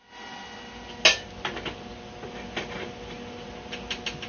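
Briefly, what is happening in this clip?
Welding hiss in short stretches on a trike's tube frame.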